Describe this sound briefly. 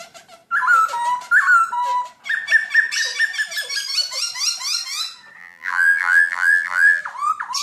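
Black-throated laughingthrush singing: rapid runs of repeated downslurred whistles and varied phrases, broken by a couple of short pauses.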